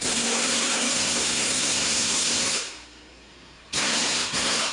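Compressed air hissing loudly: one long blast of about two and a half seconds, then three short bursts near the end.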